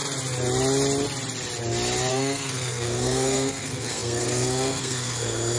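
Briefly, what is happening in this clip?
Partner brushcutter's small two-stroke engine cutting long grass.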